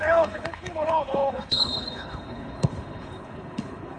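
Men shouting across a football pitch, then a short, shrill whistle blast, followed about a second later by one loud thud of a football being kicked hard.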